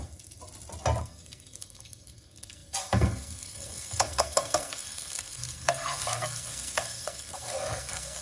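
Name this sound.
frying rice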